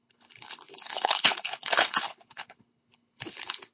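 Trading-card pack wrapper crinkling and tearing as the pack is opened: a burst of about two seconds, then a shorter crinkle near the end.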